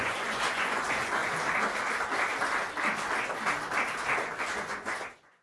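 Audience applauding steadily at the end of a lecture, with a dense clatter of many hands clapping; the applause fades out quickly near the end.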